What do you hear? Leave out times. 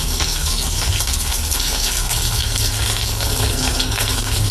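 Crabs frying in hot oil in a metal pan: a steady sizzle with scattered crackles and pops.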